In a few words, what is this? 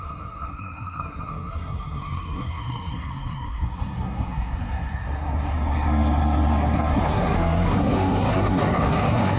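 fire truck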